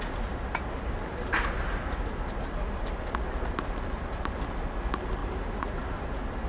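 Tennis balls being struck by rackets and bouncing on a hard court in a practice rally: a string of short sharp pops, roughly one every half second to second, over a steady low hum.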